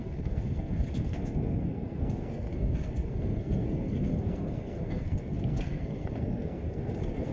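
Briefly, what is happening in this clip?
Downhill mountain bike running fast over a dirt trail, heard from a helmet-mounted camera: a dense rumble of wind on the microphone and tyres on dirt, with many scattered clicks and knocks from the bike rattling over bumps.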